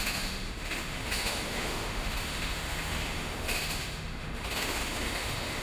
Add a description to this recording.
Construction noise, The traffic sounds, Binaural recordings, Zoom H4n+ Soundman OKM II